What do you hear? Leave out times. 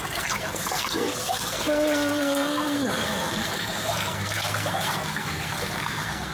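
Water trickling steadily in a small heated rooftop pool, a gentle continuous wash.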